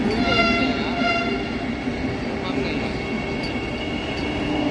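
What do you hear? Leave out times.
Vande Bharat Express electric train set rolling slowly past, a steady running rumble and hum.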